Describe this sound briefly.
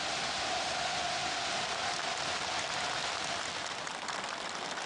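A large stadium crowd cheering and clapping in long swells.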